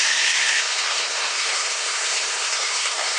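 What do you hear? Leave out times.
Water running from a bathtub tap into the tub, a steady hiss.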